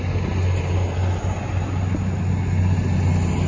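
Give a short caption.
East Midlands Railway Class 222 Meridian diesel multiple unit running past close by along the platform.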